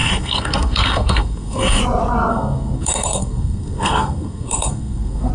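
A few quiet computer clicks, spaced irregularly a second or more apart, some coming in quick pairs.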